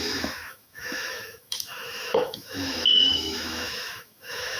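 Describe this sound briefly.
A person's heavy, wheezy breathing close to the microphone, one breath after another, about seven in all.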